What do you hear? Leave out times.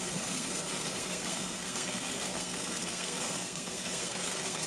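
Wire-feed welder running one continuous bead on a trike frame gusset.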